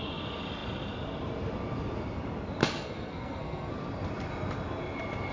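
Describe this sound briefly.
A 115-series electric train pulling slowly into a station: a steady rumble with a high wheel squeal that comes and goes.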